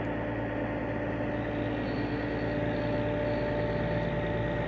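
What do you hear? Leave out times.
A Vögele Super 2500 asphalt paver's Deutz six-cylinder diesel engine running steadily at idle, a constant drone with several steady humming tones over it.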